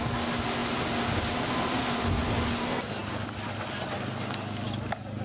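Speedboat engine running at speed, heard from inside the covered passenger cabin, mixed with rushing water and wind noise. About two and a half seconds in, it gives way abruptly to a quieter, steadier low engine hum.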